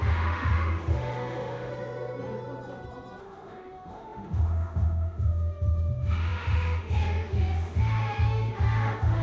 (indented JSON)
{
  "title": "neoscenes: When yer 64, Brunswick School performance",
  "date": "2010-12-02 18:44:00",
  "latitude": "-39.84",
  "longitude": "175.03",
  "altitude": "136",
  "timezone": "Pacific/Auckland"
}